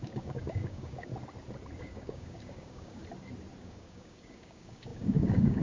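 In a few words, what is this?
scuba bubbles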